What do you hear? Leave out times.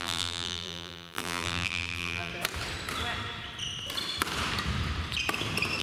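Badminton rallies on several courts in a gym: repeated sharp racket hits on shuttlecocks, short shoe squeaks on the wooden floor, and players' voices.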